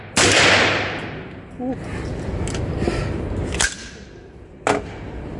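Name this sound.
rifle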